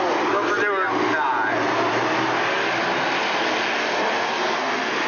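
A pack of dirt-track stock cars racing past, their engines running hard at speed in a dense, steady wall of engine noise.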